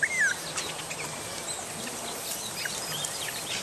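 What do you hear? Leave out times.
Three-and-a-half-week-old Norrbottenspets puppies whining in many short, high-pitched cries.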